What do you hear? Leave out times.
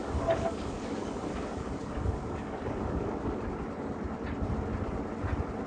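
Truck-mounted borewell drilling rig running steadily with a low mechanical drone while its hoist raises a length of drill pipe.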